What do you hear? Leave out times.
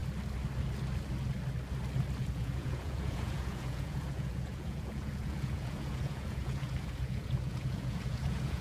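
Maxum 2300 motorboat's engine running steadily under way, a low hum under the rush of wake water and wind on the microphone.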